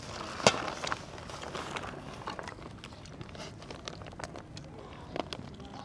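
Eating rice by hand from a stainless steel bowl: fingers mixing and scooping the rice against the metal and mouthfuls being eaten. It comes as scattered small clicks and crackles, the sharpest click just under a second in.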